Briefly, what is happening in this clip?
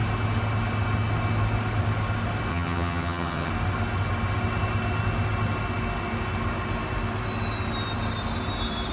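Steady jet airliner noise: a low hum under several high whining tones.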